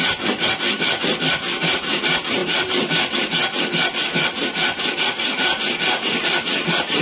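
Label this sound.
hand saw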